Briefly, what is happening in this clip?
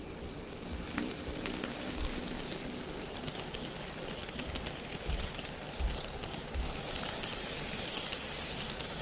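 HO scale model freight train rolling past close by on sectional track: a steady rattling rumble of small metal wheels with many light clicks, as at rail joints.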